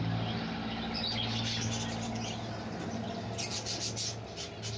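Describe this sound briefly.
A flock of budgerigars chirping and chattering, many short calls overlapping, busiest in several clusters, over a low steady hum.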